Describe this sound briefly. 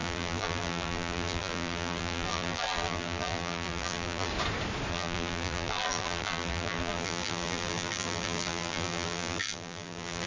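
Scattered metallic clinks, clicks and light rattles of hand tools and parts being worked at a bicycle's rear hub and axle nuts, with a few sharper knocks.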